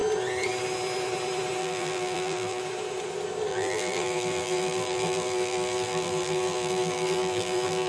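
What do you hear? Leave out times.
Electric stand mixer running with its dough hook turning flour and warm water into a soft bread dough.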